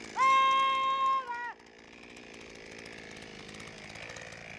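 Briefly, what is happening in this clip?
Chainsaw running at the base of a tree.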